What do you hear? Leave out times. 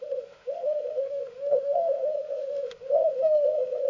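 A bird calling over and over in short, low notes.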